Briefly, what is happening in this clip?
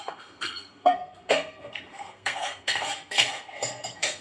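Steel pots and kitchen utensils clattering and clinking as they are handled and set down on a kitchen counter: irregular knocks and clinks.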